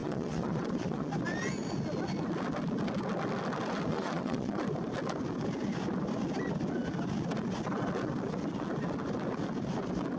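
Steady wash of surf breaking on the rocks, mixed with wind on the microphone and indistinct chatter from a crowd.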